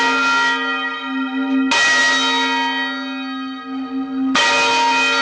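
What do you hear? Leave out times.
Church bells rung full circle, heard close up in the bell chamber.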